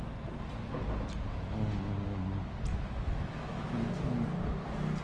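Low, steady rumble of road traffic going by, with faint pitched engine-like tones coming and going.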